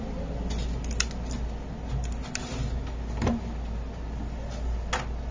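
Light scattered clicks and taps as hands work a hot glue gun and grosgrain ribbon while gluing a bow, over a steady low hum.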